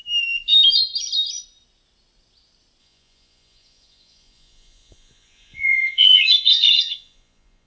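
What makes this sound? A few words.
hermit thrush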